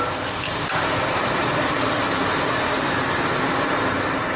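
Two sharp metal clinks about a second apart, the first ringing briefly, as a tool works on the cutting machine's bearing bolts, over a steady mechanical hum.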